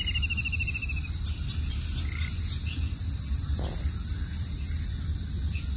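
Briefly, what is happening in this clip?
A steady, high-pitched chorus of insects, crickets or similar, droning without a break over a low rumble.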